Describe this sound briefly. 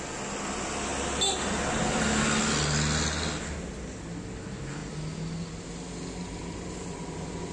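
Electric motors of a Toyota Estima Welcab power swivel seat running as the loaded seat lifts and swivels back into the van, the hum shifting pitch several times as each movement changes.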